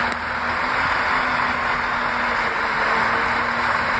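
Northern class 195 diesel multiple unit standing at the platform with its engines idling: a steady rushing noise with a constant low hum.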